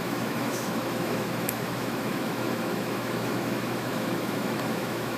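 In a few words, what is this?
room tone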